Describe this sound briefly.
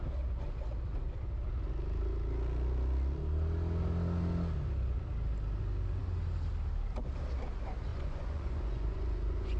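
Motorbike engine running while riding along a road, over steady road noise.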